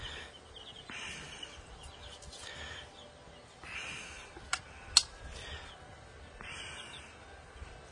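Three-week-old chicks peeping faintly now and then, over a low outdoor rumble. Two sharp clicks about half a second apart come midway.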